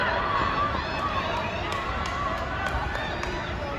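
Overlapping distant voices of players and sideline spectators calling out over an open field, with no single loud event. A few faint sharp ticks sound in the middle.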